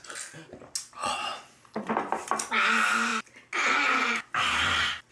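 A man and a woman laughing, the laughs coming in three drawn-out vocal stretches in the second half, after a few light clicks near the start.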